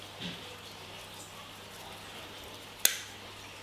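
A single sharp click about three seconds in, from coral frags and tools being handled on the worktable, over a steady low hum.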